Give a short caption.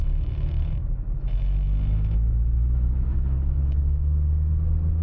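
Inside the cabin of an Austin Allegro 1500 Estate on the move: a steady low engine and road rumble.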